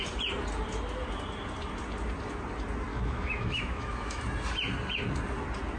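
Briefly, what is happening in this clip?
Ducklings peeping: short, high, falling peeps, mostly in quick pairs, about six in all, over a faint steady low hum.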